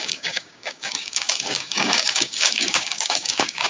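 Clear plastic wrapping on a rolled diamond painting canvas crinkling in irregular crackles as hands turn and unroll it.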